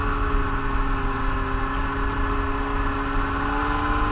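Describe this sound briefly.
Snowmobile engine running at a steady riding speed, its pitch dipping and rising slightly a few times.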